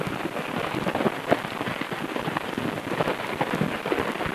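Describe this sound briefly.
Eurasian eagle owl tearing and crunching at frozen prey with its bill: a continuous, irregular crackle of small snaps and clicks.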